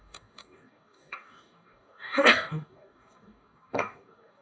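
A few scattered clicks of computer keyboard keys being typed, with a short, louder noise about two and a half seconds in.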